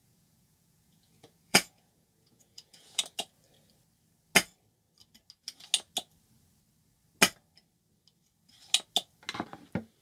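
Sharp single clicks a few seconds apart, then a quicker cluster of clicks and clinks near the end: a spring-loaded desoldering pump snapping and small metal tools handled while old solder is taken off a cable connector.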